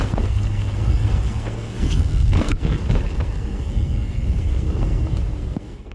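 Mountain bike ridden down a trail, heard from a mounted action camera: a steady rumble of wind on the microphone mixed with tyre noise and rattles and knocks from the bike. There is one sharp knock about a third of the way in, and the sound fades out near the end.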